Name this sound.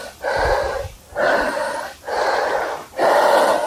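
breathing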